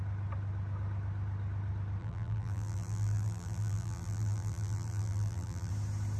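1983 Thibault ladder fire truck's engine running steadily with a loud, deep, even drone.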